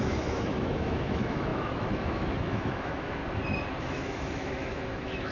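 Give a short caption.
Metra commuter train, a diesel locomotive pulling bilevel gallery cars, rolling past at close range and slowing to a stop at the station.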